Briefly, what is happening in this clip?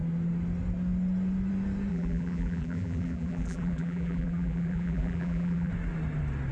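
Turbocharged 1.8-litre four-cylinder of a Mazdaspeed MX-5 Miata under full throttle, revving up through the gears.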